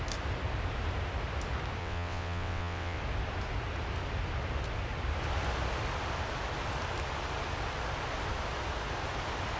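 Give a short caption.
Wind rumbling on the microphone over a steady outdoor hiss.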